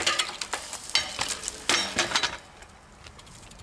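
BMX bike clattering on a stone ledge: a sharp hit at the start, then more clanking impacts about a second and two seconds in, as tyres and metal parts strike the stone.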